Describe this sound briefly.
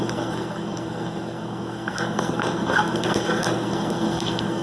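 Dried Elmer's glue film being peeled by hand off the grooves of an Edison Diamond Disc: faint, scattered crackles and ticks as the skin lifts away, over a low steady hum.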